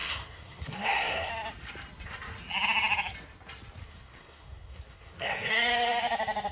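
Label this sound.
sheep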